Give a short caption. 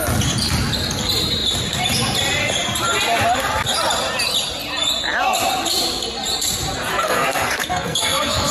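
Basketball bouncing on a hardwood gym floor during a game, with players and spectators calling out now and then, in a large gym.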